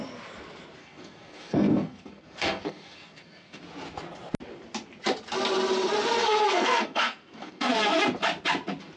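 A plywood box knocks down onto a bench about one and a half seconds in, followed by a few handling clicks. Then a cordless drill drives screws into the plywood: one run of about a second and a half, and a shorter stop-start run near the end.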